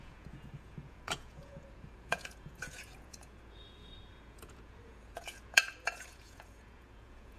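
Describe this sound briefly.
Kitchenware clattering: irregular sharp clinks and knocks of a wooden spoon, lids and containers against a stainless-steel saucepan and steel lunch boxes as food is spooned in.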